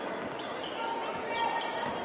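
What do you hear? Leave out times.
Live basketball play in an echoing arena: the ball bouncing on the hardwood court, short sneaker squeaks, and the murmur of the crowd and players' voices.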